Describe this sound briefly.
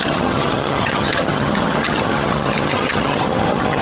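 Steady outdoor city background noise heard from a rooftop, with scattered short clicks and ticks through it.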